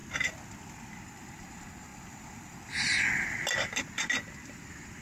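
Metal clinks from a small aluminium camping kettle being handled on a gas canister stove: a couple of light clinks at first, then a short scrape about three seconds in, followed by four quick sharp clinks.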